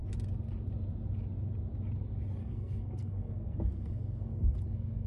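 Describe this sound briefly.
Steady low hum inside a car's cabin.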